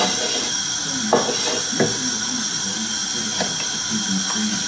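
Chopped onions tipped from a bowl into a frying pan of melted butter and pushed about with a wooden spoon, with a few light knocks of the spoon and bowl against the pan, the two clearest a little over a second apart.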